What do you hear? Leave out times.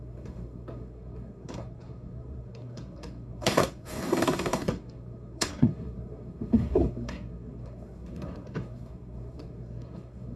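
Dehumidifier parts being handled and pulled apart: scattered clicks and knocks.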